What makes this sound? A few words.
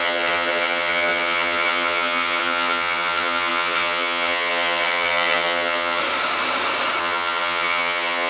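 hair dryer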